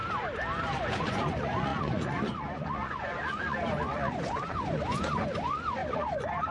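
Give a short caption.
Police car siren on the fast yelp setting.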